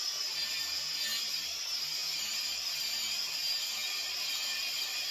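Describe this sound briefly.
Angle grinder fitted with a stainless-steel wire brush, running steadily against welded steel to clean it: a loud, high, scratching whir.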